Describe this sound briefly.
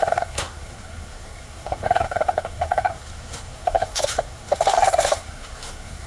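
Weasel calling during a mating attempt.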